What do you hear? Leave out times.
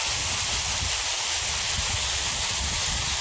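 Sandblasting cabinet running.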